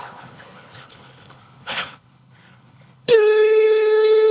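A long, steady, high beep like a hospital heart monitor flatlining starts abruptly about three seconds in and holds unbroken. It signals a patient's death in the scene. Before it there is a faint murmur and a brief burst of noise about two seconds in.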